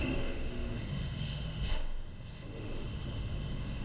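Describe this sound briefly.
2019 Kawasaki KX250 four-stroke single-cylinder motocross engine heard close from onboard as the bike is ridden hard, revs repeatedly climbing and dropping through gear changes and throttle chops, with chassis clatter.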